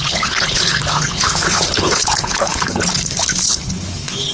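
A hand stirring powdered fabric dye into water in a bucket, with repeated splashing and sloshing that settles down near the end.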